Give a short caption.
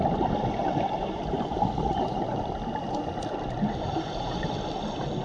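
Scuba breathing heard underwater.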